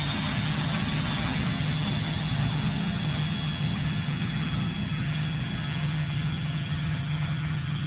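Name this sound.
jet engine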